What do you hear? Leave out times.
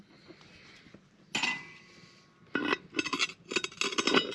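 Metal lid lifter hooking into and scraping against the lid of a cast-iron Dutch oven, giving ringing metal clinks and clanks.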